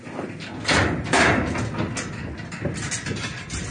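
Metal livestock trailer clanking and rattling, with two loud crashes about a second in and lighter clatter after.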